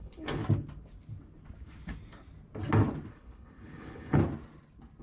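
Three sharp clunks, the middle one loudest, with lighter knocking and rustling between: parts of a DeWalt sliding miter saw being handled and adjusted.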